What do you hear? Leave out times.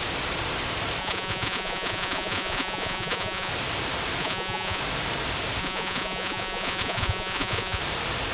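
Waterfall rushing steadily as a river spills over a low dam and runs through rocky rapids below, an even hiss that does not change.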